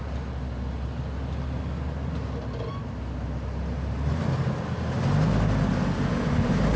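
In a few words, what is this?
truck engine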